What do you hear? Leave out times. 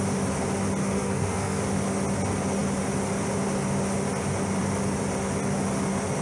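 Automotive paint spray booth's ventilation fans running: a steady hum with a rush of moving air that does not change.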